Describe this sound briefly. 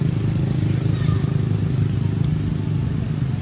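Steady low hum of an engine running, over a constant outdoor background hiss.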